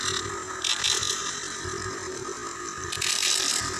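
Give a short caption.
A vehicle running, heard from on board.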